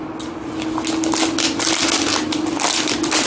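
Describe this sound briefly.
A person chewing small hard baked pretzels with sesame seeds close to the microphone.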